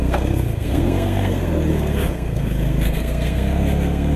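Jettor Snake 250 motorcycle engine running at low speed, revving up and back down once about a second in, with a few short knocks.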